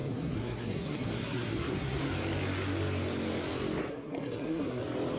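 City street traffic noise with a motor vehicle engine running, growing louder about two to three seconds in. The sound breaks off abruptly near the end.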